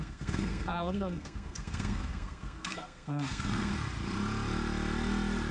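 Motorcycle engine running, then revved about three seconds in and held at a steady higher speed, its tone rising slightly.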